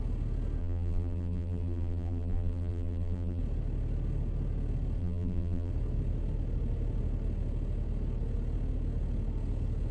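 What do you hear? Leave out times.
Steady low rumble of city street traffic, with vehicle engines idling and running.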